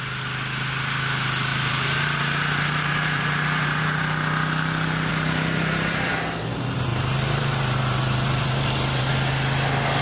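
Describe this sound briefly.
Snowmobile engine running under throttle as it pulls away, its pitch rising and falling.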